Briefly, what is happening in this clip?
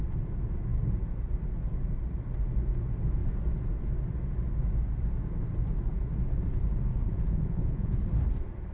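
Car driving on a rough asphalt road, heard from inside the cabin.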